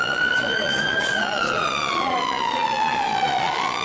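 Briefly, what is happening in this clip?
An emergency vehicle siren wails.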